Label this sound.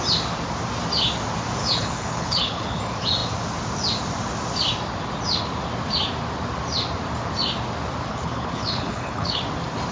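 bird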